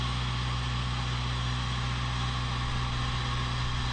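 Coupler being set between a live steam locomotive's tender and a riding car, two soft knocks about two and a half and three and a half seconds in, over a steady low hum.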